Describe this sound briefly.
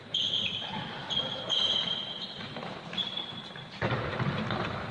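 A football being kicked and thudding on the floor during an indoor game, each hit echoing round a large sports hall, mixed with short high squeaks of trainers on the court.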